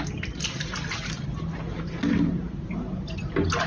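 Water splashing as it is scooped with a plastic bowl and poured over a cloth on a concrete washboard sink, with a louder splash a little past halfway and another near the end.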